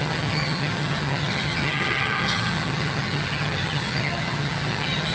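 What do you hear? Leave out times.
Outdoor ambience.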